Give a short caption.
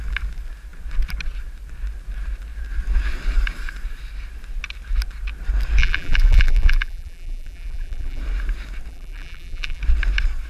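Snowboard riding down a snowy slope: steady wind rumble on the helmet camera's microphone.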